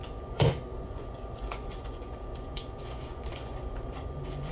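Things being handled on a desk: one sharp knock about half a second in, followed by a run of light clicks and ticks.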